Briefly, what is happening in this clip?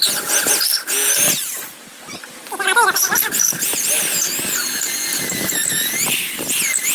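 Corded electric drill boring through a wooden board. Its motor whine wavers up and down in pitch as the trigger and the load on the bit change.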